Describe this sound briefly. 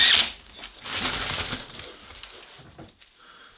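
Intermittent knocks, clatter and crinkling from hands-on installation work.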